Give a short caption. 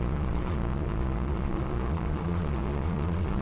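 Engine of a small snow-plowing vehicle running loudly and steadily while pushing snow, its note weakening and returning a few times as the load changes.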